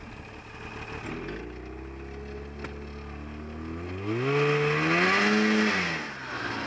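Polaris snowmobile engine running low and steady, then revving up about three and a half seconds in as the sled pulls away, its pitch rising steeply, before it eases off and drops in pitch near the end.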